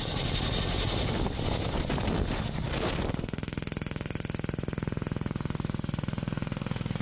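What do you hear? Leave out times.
Low-flying military aircraft.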